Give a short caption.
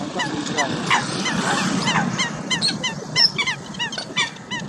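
Eurasian coots calling.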